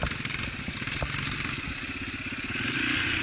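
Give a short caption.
Small four-stroke single-cylinder trail dirt bike running as it is ridden, engine speed rising and falling, with many sharp clacks and knocks throughout.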